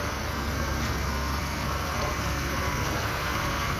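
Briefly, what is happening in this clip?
Ashok Leyland tipper truck's diesel engine running as the mud-laden truck drives off.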